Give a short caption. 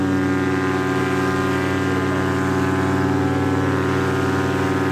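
Paramotor engine and propeller running steadily and loudly in flight, its pitch holding even at cruise power, heard from the harness seat close to the engine.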